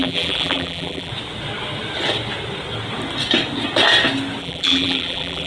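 A steel spatula scraping and clinking against a non-stick kadhai and a steel plate as fried chilli pakodas are lifted out of the oil, with two sharp clinks about four and five seconds in, over a faint steady sizzle of the oil.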